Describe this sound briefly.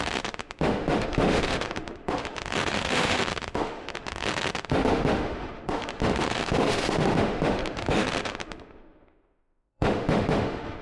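A fireworks display going off in rapid barrages: dense runs of bangs and crackles that each start abruptly.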